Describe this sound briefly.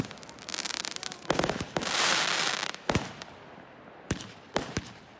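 Fireworks display.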